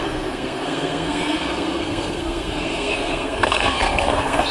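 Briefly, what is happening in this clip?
Rally car engine revving hard through the gears on a gravel stage, the pitch climbing and dropping back again and again, with a few sharp cracks along the way.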